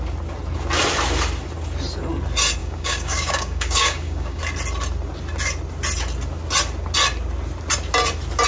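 A metal fork stirring instant mashed potato in a cast-iron skillet, scraping and clinking against the pan in irregular strokes.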